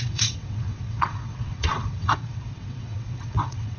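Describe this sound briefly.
Scattered light clicks and taps of small plastic kit parts and string being handled.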